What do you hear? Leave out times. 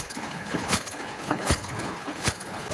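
Bolt-making machine running.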